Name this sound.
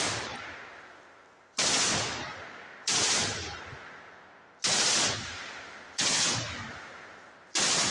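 autocannon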